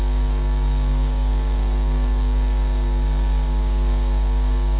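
Steady electrical mains hum: a low drone with many evenly spaced overtones.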